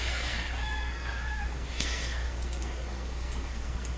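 A rooster crowing faintly, held tones rather than clucks, over a steady low hum, with a few faint clicks near the end.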